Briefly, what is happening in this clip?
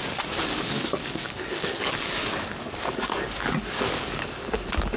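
Irregular rustling, clicks and knocks as a fishing keep net and gear are handled at the edge of a fishing platform.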